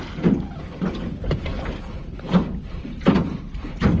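Small waves slapping against the hull of a jon boat, a series of irregular knocks about once a second, with wind on the microphone.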